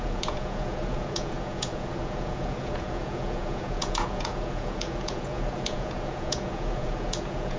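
Scattered clicks of a computer keyboard and mouse, about a dozen at uneven spacing with the loudest about four seconds in, over a steady low electrical hum.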